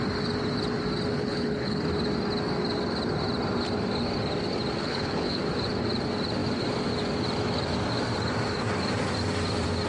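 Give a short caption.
Insects chirring steadily and continuously on a night, in a fast, high-pitched even pulse.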